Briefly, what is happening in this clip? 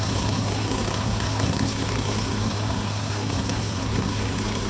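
Farm tractor engine running steadily as the tractor is driven, heard close up from the driver's seat behind the upright exhaust stack: an even, loud hum with a strong low note that does not change.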